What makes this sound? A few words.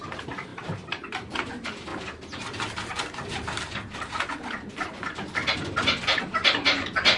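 partridge scratching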